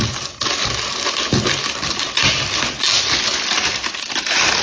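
Thin clear plastic bag crinkling and rustling as hands pull it off a computer power supply, with two sharper, louder crackles about halfway through.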